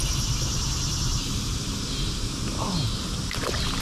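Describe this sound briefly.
Outdoor evening ambience by a river: a steady high insect drone over a low rumble.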